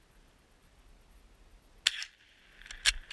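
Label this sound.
rifle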